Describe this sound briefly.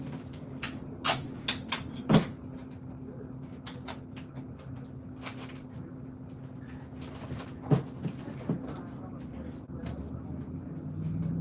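Scattered clicks and crinkles of boxed toys and packing tape being handled as two toy sets are taped together in a plastic tub.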